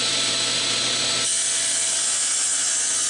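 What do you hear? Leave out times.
General 350 cabinet table saw running steadily at full speed, ripping a thick wooden mallet blank.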